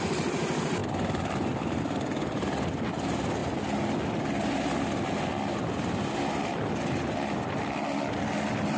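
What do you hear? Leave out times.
Helicopter running at close range: a loud, steady rush of turbine engine and rotor noise.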